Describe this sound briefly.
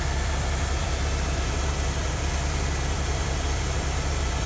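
Helicopter in flight.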